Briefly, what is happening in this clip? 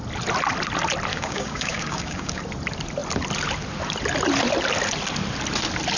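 Irregular water splashes and small knocks from a float line being handled in the water to check it for a catfish, over a steady low wind rumble on the microphone.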